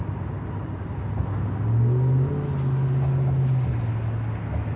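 Car engine and tyre noise at highway speed, heard from inside the car. The low engine hum rises in pitch and grows louder about two seconds in, as when accelerating, then eases back near the end.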